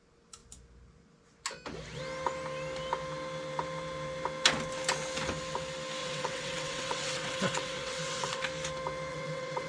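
HP LaserJet 1022 laser printer printing a test page: it starts with a click a little under one and a half seconds in and a short rising whine, then runs with a steady mechanical whir and hum, with light ticks about twice a second.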